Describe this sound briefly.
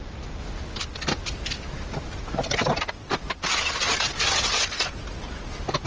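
Small metal hand tools and parts clinking and rattling as they are picked up and handled, in scattered sharp clicks.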